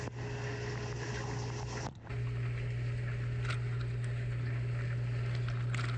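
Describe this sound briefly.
Running dishwasher heard from inside the tub through a waterproof camera housing: a steady low hum from the wash pump under the hiss and splash of spraying water.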